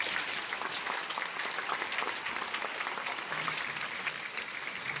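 Large congregation applauding: many hands clapping together in a dense, steady patter that eases slightly near the end.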